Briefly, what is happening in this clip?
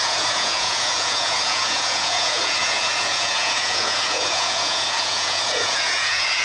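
Orange pet grooming blower (dog dryer) running steadily: a constant rushing air noise with a steady high whine.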